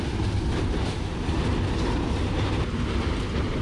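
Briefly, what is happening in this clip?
Storm-force wind from a Mediterranean hurricane blowing in through an open window, buffeting the microphone with a loud, steady rumble. A few light knocks come from the loose window shutter being pulled in.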